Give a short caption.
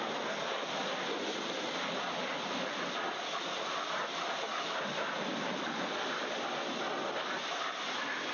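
Pressure washer jet spraying water against the underside of a car bonnet: a steady hiss of high-pressure spray and spatter as the all-purpose cleaner and suds are rinsed off.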